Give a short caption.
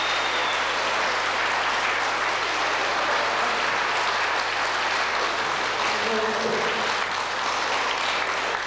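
Audience applauding steadily and without a break.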